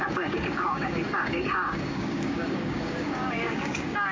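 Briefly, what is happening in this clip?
Boeing 737-800 cabin noise while rolling out on the runway after landing: a steady low rumble from the engines and the rolling airframe.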